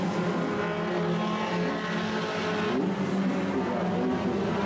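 Engines of a pack of Pro 4 race trucks running at racing speed on an oval track, several engine notes rising and falling together as the trucks lift and accelerate through the corners.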